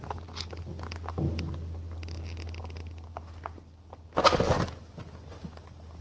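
Young mini lop rabbits nibbling dry food and shuffling in wood shavings: small irregular crunches, clicks and rustles, with one louder scuffing rustle about four and a half seconds in. A faint low hum runs underneath.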